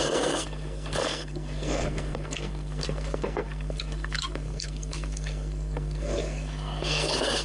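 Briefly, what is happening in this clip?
A person eating noodles up close: wet chewing and mouth sounds, with short noisy slurps of noodles a few times.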